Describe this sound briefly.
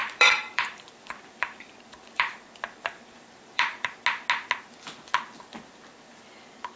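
Wooden spatula knocking and scraping against a glass pie dish while spreading a wet sticky rice mixture.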